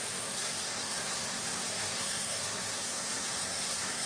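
Large four-wheel-drive farm tractor's diesel engine running steadily under load as it pulls a disc harrow through the soil, a constant low drone with no change in pitch.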